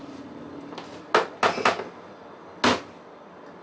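A few sharp knocks from a kitchen knife and cut pineapple on a wooden cutting board, with a quick cluster in the middle and a last single knock near the end.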